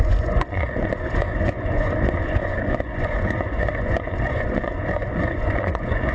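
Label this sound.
wind noise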